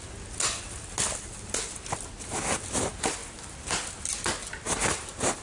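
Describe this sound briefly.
Hatchet chopping at the base of a thin dead standing tree.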